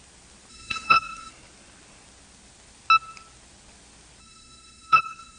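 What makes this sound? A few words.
device beep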